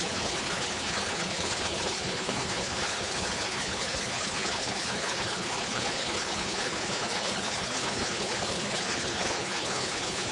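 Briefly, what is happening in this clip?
Loud, steady hiss like static, even across all pitches, cutting in and out abruptly.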